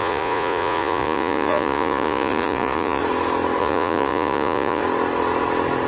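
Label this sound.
engine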